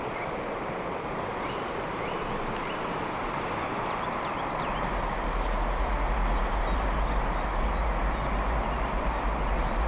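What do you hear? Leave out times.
Steady rushing outdoor background noise with faint, scattered high bird calls.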